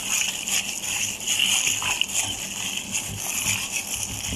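A gloved hand mixing raw chicken pieces with a wet herb-and-spice marinade in a bowl: continuous irregular wet squishing and sloshing.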